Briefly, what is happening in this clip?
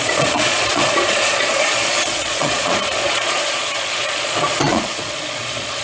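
Minced meat sizzling as it fries in a stainless-steel pot while a wooden spoon stirs and breaks it up, with a few sharp knocks of the spoon against the pot.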